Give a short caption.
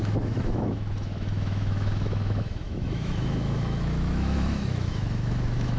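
Motorcycle engine running as the bike rides along, its pitch shifting up and down a few times with the throttle.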